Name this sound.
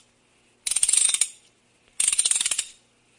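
ratchet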